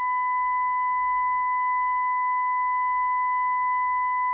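Steady 1000 Hz calibration tone played through an artificial mouth (the speaker in a head simulator), with weaker overtones above it. It is the 5-second stimulus used to measure and set the mouth's output sensitivity.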